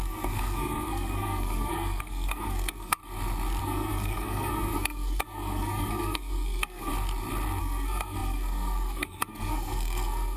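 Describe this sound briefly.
Off-road utility vehicle engines running as a Honda Pioneer 500 side-by-side and a Honda Foreman 500 ATV crawl over a rocky creek-bed trail. A heavy low rumble dominates, broken by frequent knocks and jolts from the rough ground.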